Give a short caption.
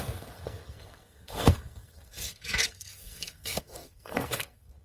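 Irregular scuffs, crunches and rustles of someone moving about on dry, stony dirt: a handful of short noisy sounds.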